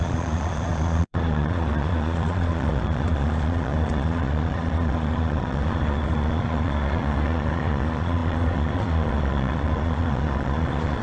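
Steady, even background noise with a faint hum, no distinct knocks or clicks, broken only by a split-second dropout about one and a half seconds in.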